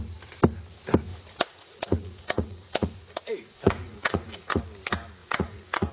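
A steady series of sharp knocks, about two a second.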